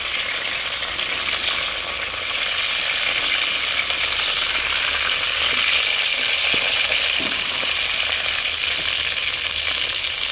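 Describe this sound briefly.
Oil sizzling in a clay pot, frying curry leaves, shallots and garlic.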